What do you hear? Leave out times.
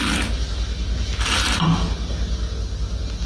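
A man tasting white wine from a glass.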